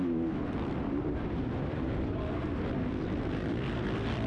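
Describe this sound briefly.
Onboard sound of a Honda CRF450R four-stroke motocross bike racing flat out, its engine revving up and dropping back over and over as the rider shifts and throttles through turns and jumps, with other bikes racing close by.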